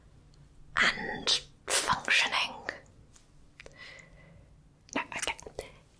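A woman whispering short phrases close to the microphone, with pauses between them.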